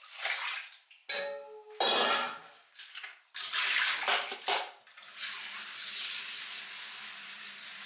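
Kitchen tap water splashing in two loud spells, with a metal pot or dish clinking once, then a steady hiss with a faint low hum.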